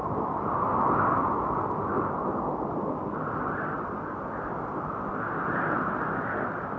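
DJI Phantom 1 quadcopter's propellers and motors in flight, picked up by the GoPro it carries: a steady rushing noise mixed with wind, swelling and easing slightly every couple of seconds.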